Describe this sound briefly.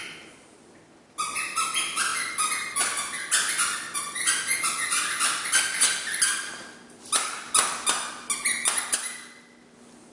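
A rubber squeaky toy being chewed by a Chihuahua puppy, squeaking. There are a couple of single squeaks first.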